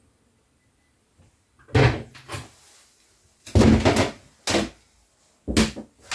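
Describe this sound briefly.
A series of irregular knocks and thumps.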